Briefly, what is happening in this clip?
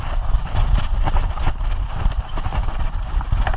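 Mountain bike rattling and clattering over a rough dirt trail in irregular knocks, with a steady wind rumble on the microphone.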